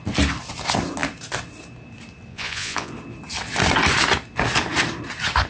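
Paper banknotes and clear plastic zippered cash-envelope pouches rustling as they are handled and shifted, in short irregular bursts, the busiest about halfway through.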